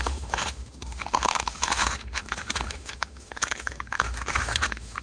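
Irregular crinkling and small clicks from handling a foil backpacking-meal pouch, over a steady low rumble.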